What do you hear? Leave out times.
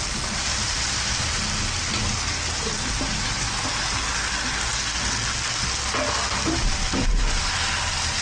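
Onion-tomato masala sizzling with a steady hiss in a nonstick frying pan as torn parotta pieces are tipped in and stirred together, with a few scattered knocks of the spatula against the pan.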